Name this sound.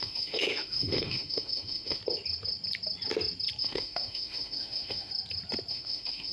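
cricket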